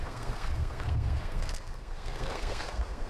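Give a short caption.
Wind buffeting the microphone on a sea kayak's deck as a heavy, steady rumble, with water splashing and slapping against the hull and paddle as the kayak is paddled through wind-driven chop.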